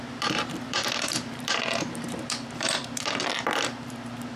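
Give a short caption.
Plastic Lego pieces clicking and clattering in irregular bursts as they are handled and pressed together.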